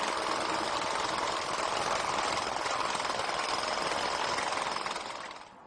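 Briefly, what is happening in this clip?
Handheld vibratory tamper running with a rapid, steady rattle as its foot compacts fresh asphalt.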